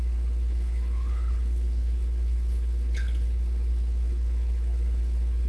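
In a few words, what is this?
hum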